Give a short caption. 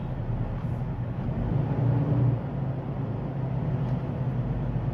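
Semi-truck tractor's diesel engine running steadily while it drives slowly along the road, heard inside the cab with road noise.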